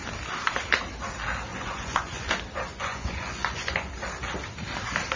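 Footsteps climbing a carpeted staircase: soft, uneven thuds roughly twice a second, over faint steady hiss.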